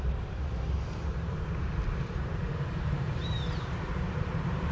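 Wind buffeting the microphone in an irregular low rumble, with a single short, high bird chirp about three and a half seconds in.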